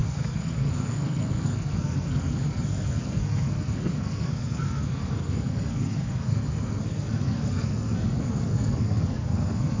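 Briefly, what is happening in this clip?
Insects droning steadily in one high, unbroken tone, over a low rumble.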